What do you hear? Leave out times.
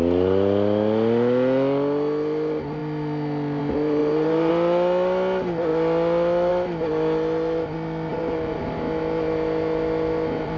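2007 Triumph Street Triple 675's 675 cc inline three-cylinder engine, breathing through a Roads Italia aftermarket exhaust with its dB killer fitted, pulling under load.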